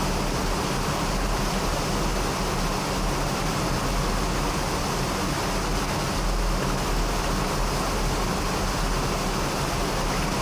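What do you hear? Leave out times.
Steady rushing of water pouring through a canal gate structure, with a low hum underneath.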